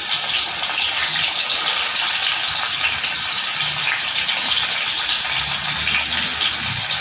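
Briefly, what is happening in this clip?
Salted bitter gourd pieces deep-frying in hot coconut oil in a kadai.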